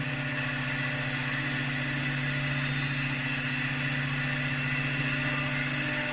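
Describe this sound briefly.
CNC wood lathe with a 3.5 kW air-cooled slotting spindle cutting slots along a turned wooden spindle: a steady machine hum with a high whine.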